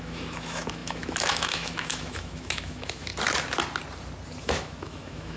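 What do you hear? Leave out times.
Plastic snack wrapper crinkling and crumbly tahini halva being broken off and bitten, in several short bursts of crackle.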